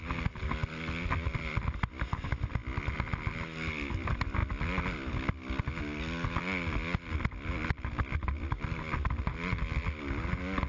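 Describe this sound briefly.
Dirt bike engine riding through snow, its pitch rising and falling again and again as the throttle is opened and eased off, with a steady rushing noise underneath.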